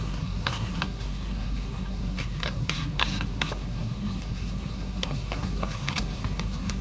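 Origami paper rustling and crackling as it is folded and creased by hand, in short scattered crackles over a steady low hum.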